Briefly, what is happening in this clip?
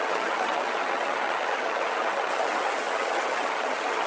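Meat sizzling on a grill over a campfire: a steady hiss with a few faint pops and crackles.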